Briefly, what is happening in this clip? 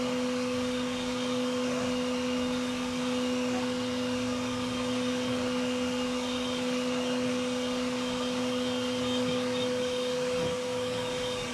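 Yama Seiki AV-1060 vertical machining center's direct-drive spindle running steadily at its maximum 15,000 RPM, a constant whine.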